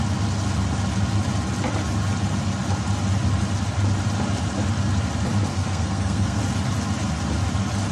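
Chicken in a coconut-milk sauce simmering in a stainless steel pot on a gas stove, stirred with a wooden spoon, over a steady low hum.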